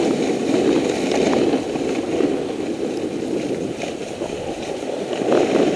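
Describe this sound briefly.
Snowboard sliding down groomed snow, its edge scraping in a continuous rush that swells several times as the board turns.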